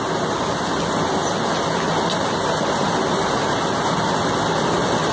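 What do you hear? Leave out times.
Steady rushing background noise with no distinct strikes or clicks.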